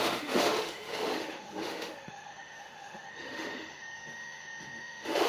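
Toy vacuum cleaner pushed back and forth over a hardwood floor, rasping in strokes about twice a second. The strokes stop for about three seconds in the middle, leaving a faint steady high tone, then start again.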